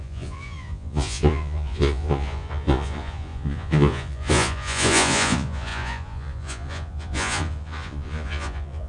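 Very young kittens mewing faintly, with a short high mew about half a second in, amid soft rustling and scrabbling.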